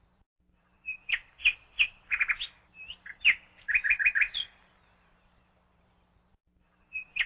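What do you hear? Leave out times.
Bird chirping.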